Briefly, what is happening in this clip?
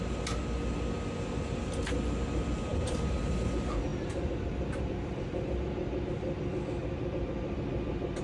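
ICE 4 high-speed train running along the track, heard inside the driver's cab: a steady low rumble with several steady tones over it and a few sharp clicks.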